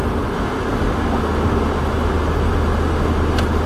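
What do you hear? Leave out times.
Road and engine noise inside a car's cabin as it accelerates up a freeway on-ramp: a steady low engine drone with tyre and wind noise.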